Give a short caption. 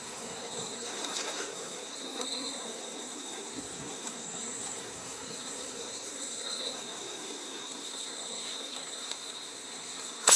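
Steady high-pitched chirring of insects, a chorus of crickets or similar singing insects.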